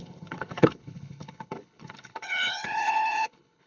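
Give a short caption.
Hand strokes rubbing the cut edge of a porcelain tile, a harsh scraping that comes and goes.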